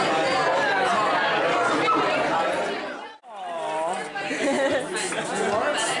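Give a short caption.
Many voices talking at once: loud, overlapping party chatter in a room.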